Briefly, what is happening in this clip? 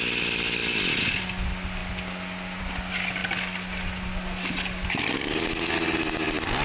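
Two small two-stroke brushcutter engines, a Kawasaki TD24 and a Mitsubishi T140, are test-run one after the other with their clutch shoes removed.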